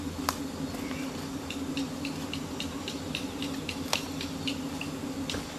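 Outdoor ambience with a steady low hum, a run of short high chirps repeating a few times a second from about one and a half seconds in, and a couple of light knocks as a wicker picnic basket and a wooden board are set down on a table.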